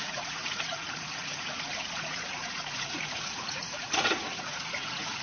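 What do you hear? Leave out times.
Steady hissing noise, like trickling water.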